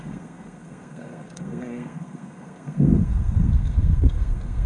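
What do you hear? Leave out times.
A RIDGID flaring tool being loosened and taken off stainless steel tubing: small scattered metal clicks.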